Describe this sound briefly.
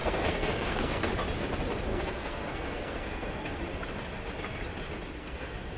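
Freight cars of a long train rolling past close by, their steel wheels clicking over the rails in a steady clickety-clack with a low rumble underneath.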